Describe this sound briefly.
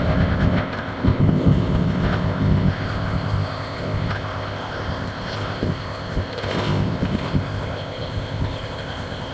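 Engines of small youth dirt-track race cars running as several cars lap the track, a steady mechanical drone with small swells as cars pass.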